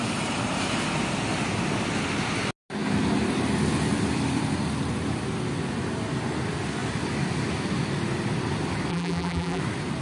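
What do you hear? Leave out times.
Steady road traffic noise on a wet street: motorcycles, cars and buses passing in a continuous stream.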